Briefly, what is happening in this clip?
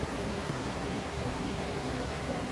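Steady rushing of creek water, an even hiss with no breaks.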